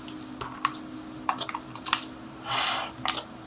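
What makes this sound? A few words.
scanner keypad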